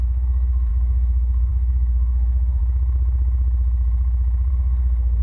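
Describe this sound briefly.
Honda Rancher ATV engine idling, a loud, steady low rumble with a fast even pulse, picked up through the GoPro mounted on its front rack.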